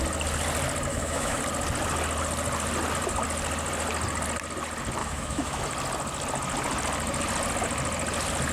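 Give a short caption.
A small boat's outboard motor running steadily.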